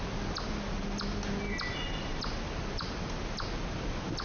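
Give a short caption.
Chipmunk chipping.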